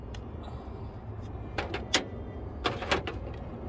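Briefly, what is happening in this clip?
Small metallic clicks and clinks of a socket ratchet and wrench on a car battery's terminal clamp as it is loosened.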